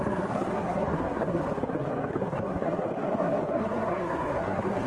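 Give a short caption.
Two Black Hawk helicopters flying in formation.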